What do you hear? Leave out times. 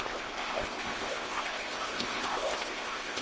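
Water running and trickling steadily through a beaver dam as it is being pulled apart by hand, with short sharp knocks and splashes now and then from the work.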